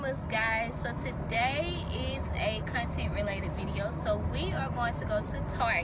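A steady low rumble of a car running, heard inside the cabin under a woman talking.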